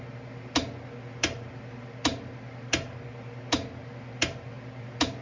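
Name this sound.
flasher relay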